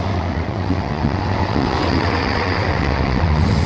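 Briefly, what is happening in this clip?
A Class 43 HST diesel power car runs with a steady low hum.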